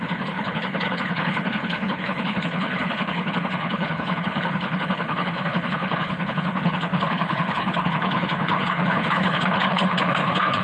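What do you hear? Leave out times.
GWR steam locomotive passing with a train of coaches, its working and the rolling of the coaches growing steadily louder as it comes closer.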